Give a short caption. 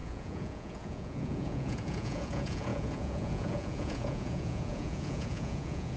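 A passenger boat under way: its engine running, water churning in the wake, and wind buffeting the microphone.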